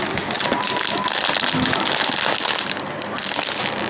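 Clear plastic packaging bag crinkling as it is handled, with irregular crackles that are busiest in the middle.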